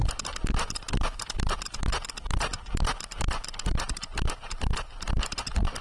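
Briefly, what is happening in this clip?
A ridden horse moving along, its hoofbeats thudding in a steady rhythm, heard through a jolting saddle-mounted camera with a heavy low rumble of handling and wind on the microphone.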